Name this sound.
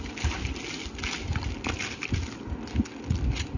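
cellophane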